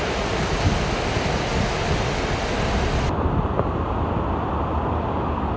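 Steady wash of sea waves breaking against the rocks of a seawall, mixed with wind on the microphone. The high hiss drops away suddenly about three seconds in, leaving a duller sound.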